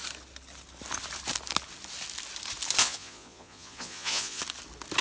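Footsteps crunching and rustling through dry leaf litter and twigs, irregular steps with sharp crackles.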